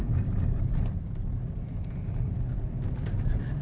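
Ford Ka+ 1.2 three-cylinder petrol engine running under way, heard inside the cabin as a steady low drone mixed with road noise.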